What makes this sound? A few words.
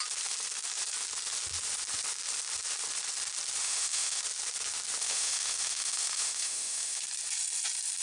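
frying food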